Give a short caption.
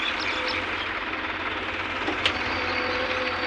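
Diesel engines of farm tractors and a JCB 3DX backhoe loader running steadily at a distance.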